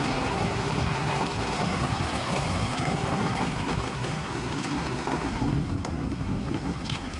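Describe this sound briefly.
John Deere 6930 tractor's six-cylinder diesel engine running steadily under load while pulling a reversible plough through the ground.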